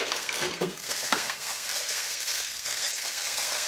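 Steady rustling of packaging as items are rummaged out of a box, with a few light knocks in the first second and a half.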